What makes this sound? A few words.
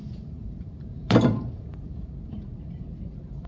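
clay slab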